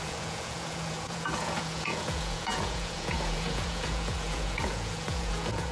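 Wooden spatula stirring simmering meat, shrimp and vegetables in a non-stick wok, over a steady sizzle of the food cooking in a little broth. A few sharp knocks of the spatula against the pan come from about one and a half seconds in.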